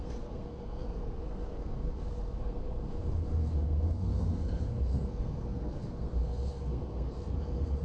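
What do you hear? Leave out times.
Interior of a Hong Kong Light Rail Phase 5 light rail vehicle on the move.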